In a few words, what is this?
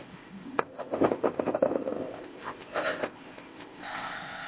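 arc welder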